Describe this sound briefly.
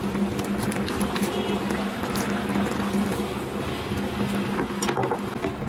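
Broth simmering in a wok on an induction cooktop, with a steady low hum, while chopsticks stir the noodles.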